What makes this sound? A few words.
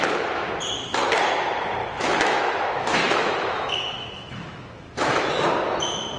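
squash ball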